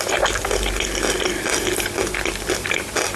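Close-miked chewing of a mouthful of sushi roll, many short clicking mouth sounds in quick, uneven succession.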